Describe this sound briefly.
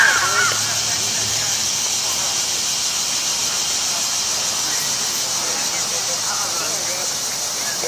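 Open-air ambience of a softball field.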